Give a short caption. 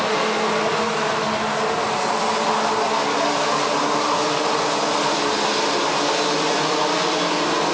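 A pack of 125 cc two-stroke Rotax Junior Max kart engines racing together, their mixed buzz loud and continuous.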